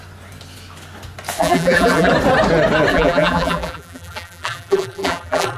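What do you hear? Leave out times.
Gleeful laughter in two bursts.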